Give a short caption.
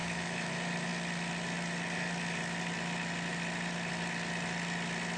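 Small DC motor driving the reciprocating needle of a CNC needle cutter as it cuts 3 mm Depron foam, a steady buzzing hum that holds one pitch throughout.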